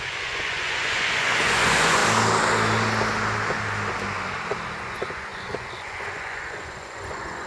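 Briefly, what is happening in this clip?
Two road vehicles pass by, one after the other.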